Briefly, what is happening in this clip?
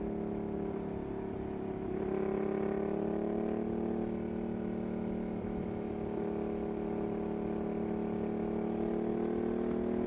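Ducati Monster 1200R's L-twin engine running through an SC Project exhaust at highway cruising speed, heard from the rider's seat with wind rushing over the microphone.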